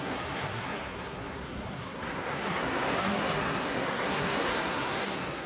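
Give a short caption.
Sea waves breaking and washing up a sandy beach.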